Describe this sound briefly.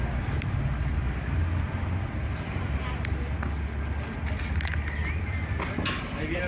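A vehicle engine running with a steady low rumble, with several sharp knocks scattered through it.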